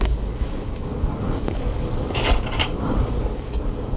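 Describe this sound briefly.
Small clicks and rattles of plastic LEGO Technic pieces being handled and pressed together.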